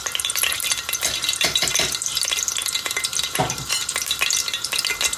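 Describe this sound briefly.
Olive oil and ghee heating in a steel pot, sizzling with a dense, steady crackle of tiny pops.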